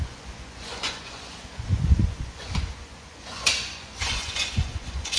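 A carbon fishing rod being handled: a few sharp clicks and light knocks against the rod and its metal reel-seat clamp, with soft low bumps of the hand on the blank.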